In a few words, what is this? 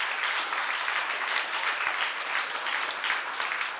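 audience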